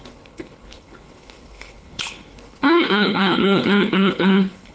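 A woman humming a quick run of about eight rising-and-falling "mmm" sounds with her mouth full, about three seconds in and lasting under two seconds. Before it there is quiet chewing with small fork clicks.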